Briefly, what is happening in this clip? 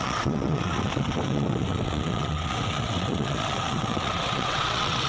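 Isuzu 4HF1 four-cylinder diesel engine idling steadily on a test run after a repair for coolant mixing into the oil: it has a new oil cooler and fresh oil, and it is being run to check that water no longer gets into the oil.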